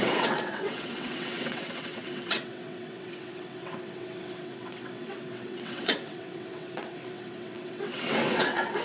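Juki industrial lockstitch sewing machine sewing rows of pad stitching through interfacing in short runs: a brief run near the start and a longer run of a few seconds near the end. A steady low hum runs between the runs, with two sharp clicks.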